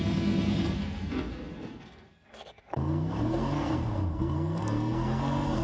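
LS-swapped 1963 Ford Falcon's V8 idling steadily, fading out about one and a half seconds in. A second later, heard from inside the car, the engine is at full throttle on a drag strip, revving up through the gears with its pitch climbing and falling back at each shift.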